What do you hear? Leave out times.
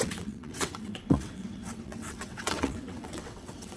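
Two cardboard boxes being opened by hand: packing tape pulled off and the cardboard flaps folded back, making a string of short crackling and rustling noises.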